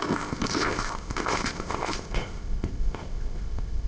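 Plastic packaging crinkling and rustling as items are handled, with a few sharp crackles, busiest in the first two and a half seconds and quieter after.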